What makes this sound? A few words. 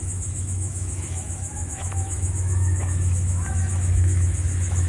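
insects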